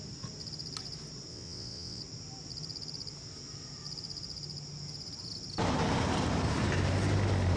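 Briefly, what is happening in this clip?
A steady, pulsing high drone of insects over faint low background hum.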